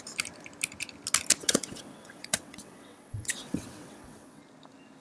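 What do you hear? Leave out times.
Typing on a computer keyboard.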